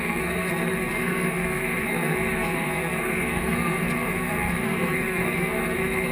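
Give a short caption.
Case IH tractor's diesel engine running steadily at working speed while pulling a field cultivator, heard from inside the cab as an even, unchanging drone.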